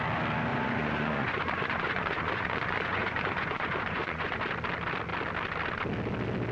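Racing speedboat engines running at speed. A steady drone turns into a harsh, crackling noise about one and a half seconds in, then drops to a lower steady hum near the end.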